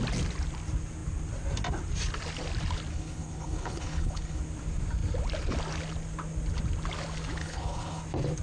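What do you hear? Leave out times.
A hooked redfish thrashing at the surface beside a canoe: scattered splashes and knocks over a low rumble.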